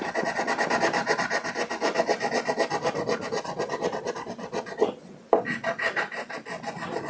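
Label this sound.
crayon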